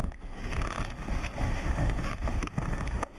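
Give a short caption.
Skis running fast through deep powder snow, heard from a camera mounted on the ski: a loud, continuous rush of wind and snow over the microphone with a heavy low rumble. Frequent bumps and brief dips break it up as the ski hits the snow.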